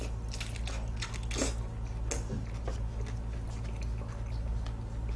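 Wet mouth sounds of biting into and chewing a soft fresh fig: scattered short squishy clicks and smacks, over a steady low hum.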